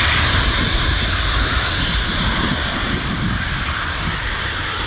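Four turbofan engines of an Antonov An-124 at takeoff power during the takeoff roll: loud, steady jet noise that slowly fades as the aircraft moves away down the runway.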